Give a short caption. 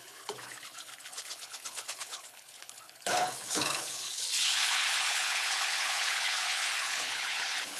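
Drained spaghetti going into a pan of hot olive oil.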